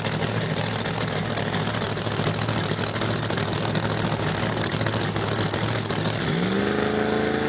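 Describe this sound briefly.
Drag-racing engines of a twin-88mm-turbo Corvette and its opponent, idling steadily.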